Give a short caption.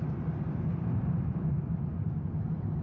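Airliner cabin noise in cruise: the steady low drone of the jet engines and rushing air, heard from inside the cabin.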